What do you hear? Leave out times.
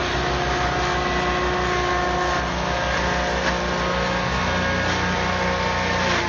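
Belt-driven forage chopper running on its small gasoline engine while green forage is fed in and cut. A steady engine drone sits under a dense cutting noise, with occasional light knocks.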